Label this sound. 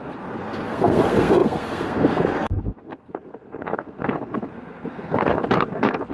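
boat engine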